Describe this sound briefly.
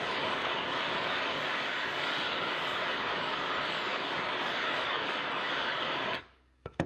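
Handheld MagTorch trigger-start torch burning MAP-Pro gas with a steady, loud hiss of flame.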